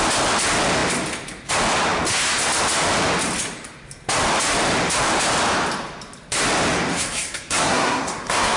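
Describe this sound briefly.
Handgun shots fired in an indoor range, a string of loud, sharp reports at uneven intervals, each with a long echo that rings on before the next shot.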